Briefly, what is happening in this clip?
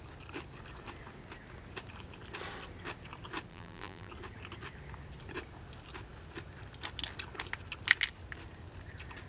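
Close-up eating sounds: grilled shrimp shells cracking and being peeled apart by hand, mixed with chewing and crunching. There is a run of sharp cracks throughout.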